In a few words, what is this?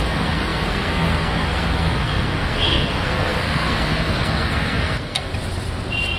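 traffic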